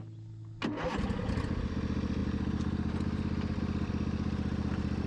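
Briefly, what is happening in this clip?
Craftsman riding mower's engine running.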